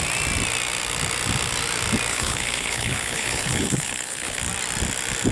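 Wind buffeting the microphone: irregular low rumbling gusts over a steady hiss.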